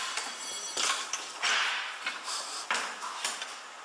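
Hammer striking the metal parts of a single-punch tablet press during disassembly. A sharp strike at the start rings briefly, then a few irregular metal knocks and clanks follow.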